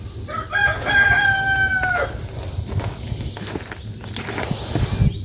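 A rooster crowing once: a single drawn-out call starting about half a second in, held at an even pitch for about a second and a half and dropping at its end.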